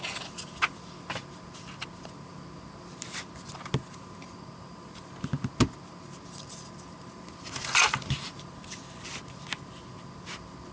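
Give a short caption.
Hands handling a small ring phone holder and a smartphone in a clear plastic case: scattered light clicks, taps and rustles.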